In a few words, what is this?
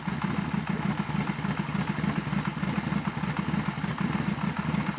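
motorcycle engine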